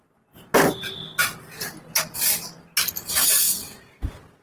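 Irregular knocks, clicks and short scrapes of hands working on a motorcycle's front end, with a longer scraping rush about three seconds in and a dull thump near the end; the engine is not running.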